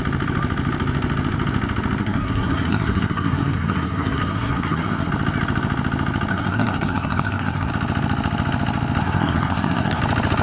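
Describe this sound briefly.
Kubota RT120 power tiller's single-cylinder diesel engine running steadily while pulling a trailer loaded with rice sacks through mud.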